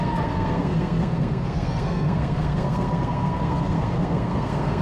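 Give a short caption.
Metro train running.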